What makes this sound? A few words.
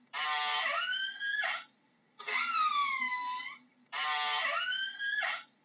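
orca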